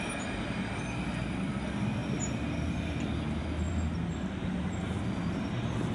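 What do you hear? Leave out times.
City street traffic noise: large diesel buses and other vehicles running close by in a steady din.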